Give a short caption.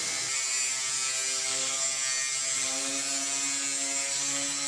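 Angle grinder with a cutting disc slicing through a 1.4 mm galvanized iron sheet: a loud, steady grinding hiss of disc on metal with changing tones underneath.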